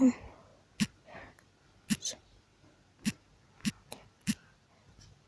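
Fingertip taps on a smartphone touchscreen while typing on the on-screen keyboard: sharp single clicks about one a second, two close together a little past one and a half seconds in. A brief low vocal sound comes just after the start.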